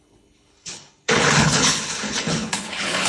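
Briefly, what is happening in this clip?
Metal baking tray being slid into an oven along its side runners.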